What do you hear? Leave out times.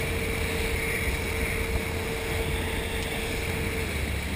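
Steady rush of wind over the camera of a parasailer being towed aloft.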